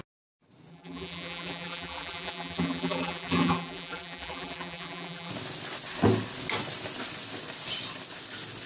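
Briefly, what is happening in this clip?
Kangkong (water spinach) boiling in a pot of water: a steady bubbling hiss, broken by several sharp knocks against the pot.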